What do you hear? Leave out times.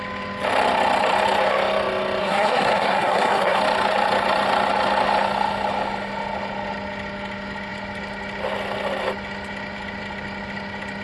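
A few light clicks.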